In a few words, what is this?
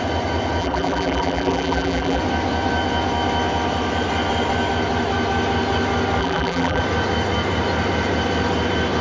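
diesel locomotive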